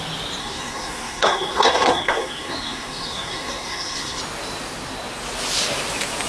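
A quick cluster of sharp clicks and knocks about one and a half seconds in, as a pulley is handled and pushed onto the belt sander's drive shaft. Small birds chirp faintly behind.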